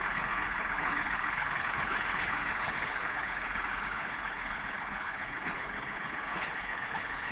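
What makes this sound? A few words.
train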